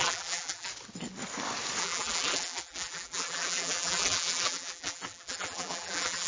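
Loud crinkling and rustling of white stuffing paper being pulled out from inside a leather backpack, a run of crackles with a few short breaks.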